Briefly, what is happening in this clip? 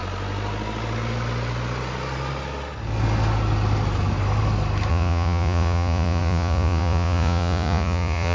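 Diesel engines of heavy machines running, in three shots cut together.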